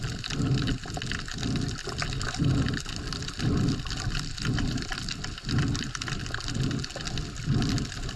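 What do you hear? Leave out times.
Water sloshing and rushing, heard underwater.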